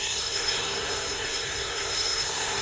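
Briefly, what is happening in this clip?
Small high-speed rotary carving tool with a burr bit running steadily, a constant high whine, as the burr grinds into wood.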